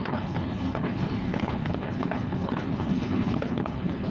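Aerial fireworks shells bursting overhead: about a dozen sharp, irregular reports over a steady low background din.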